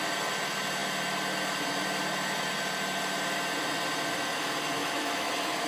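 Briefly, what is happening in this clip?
Mazak CNC lathe running its right-angle live tool, a ball endmill milling small step-over cuts into an aluminium shaft. It makes a steady machine whine of several fixed tones over a constant hiss.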